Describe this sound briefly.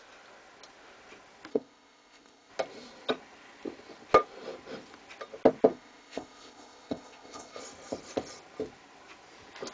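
Lyman Universal case trimmer at work on a brass 30-30 case: the case being clamped in the chuck and the hand-turned cutter trimming its mouth, giving irregular small metallic clicks and ticks.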